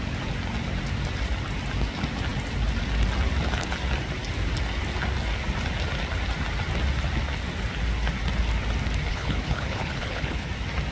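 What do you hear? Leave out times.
Steady rain falling: a dense, even hiss over a low rumble.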